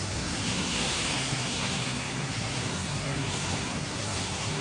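Water jet from a fire hose hissing as it sprays onto the asphalt, strongest between about one and three seconds in, over a steady low engine hum.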